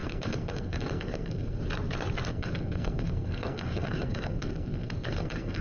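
Tarot cards shuffled by hand: a continuous, irregular run of quick soft clicks and rustles of card against card.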